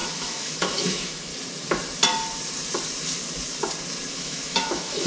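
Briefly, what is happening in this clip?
Chopped bacon sizzling as it browns in an Instant Pot on sauté, a steady frying hiss. A utensil stirring against the pot adds irregular sharp clicks and scrapes.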